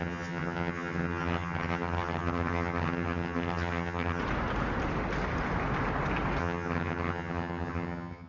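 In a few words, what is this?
applause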